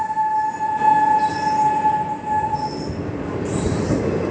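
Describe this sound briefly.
An Indian Railways WAP-4 electric locomotive and its coaches pulling into the platform.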